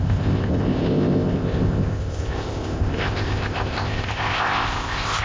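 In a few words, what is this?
skiing wind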